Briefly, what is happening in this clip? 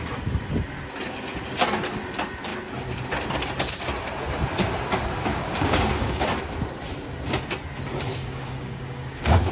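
Diesel Peterbilt 520 garbage truck with an Amrep automated side loader: the engine runs steadily under the hydraulic arm as it lifts a wheeled trash cart, tips it into the hopper and lowers it back to the curb. Several sharp bangs of the cart knocking against the hopper sound through the running.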